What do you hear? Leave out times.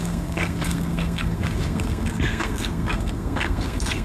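A person eating close to the microphone: scattered soft crunches and mouth clicks of chewing and biting crispy fried dried fish.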